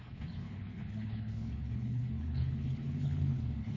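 A road vehicle's engine passing by, a low engine sound that grows louder over the first three seconds and holds near its peak to the end.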